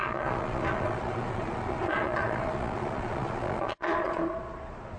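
About four sharp metallic clanks, each with a short ring, from a pipe wrench knocking against the steel air compressor tank and its plug fitting while the plug is being worked loose.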